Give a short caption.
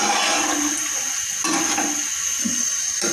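Samosas deep-frying in hot oil with a steady sizzle.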